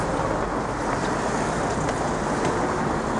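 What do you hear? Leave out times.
Cars driving over the level crossing one after another, with a few sharp knocks.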